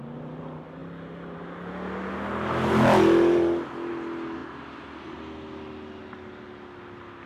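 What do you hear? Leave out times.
Spyker C8 sports cars' 4.2-litre Audi V8 engines accelerating and passing one after another.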